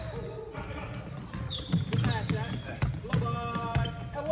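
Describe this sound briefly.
Basketballs bouncing on a hardwood gym floor in irregular thuds during play, with players' indistinct shouts and chatter echoing around the large gym.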